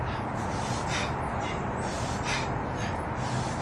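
A man's heavy breathing from the exertion of a long set of pull-ups: short sharp breaths, about one every second, over a steady low hum.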